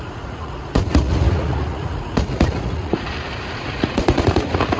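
Fireworks show: aerial shells bursting in two pairs of sharp bangs, each followed by a low rumble, then a quick run of about six sharp reports near the end.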